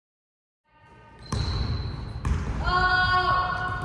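A basketball bouncing on a gym floor in a large echoing hall, with voices breaking into long, drawn-out shouts in the second half.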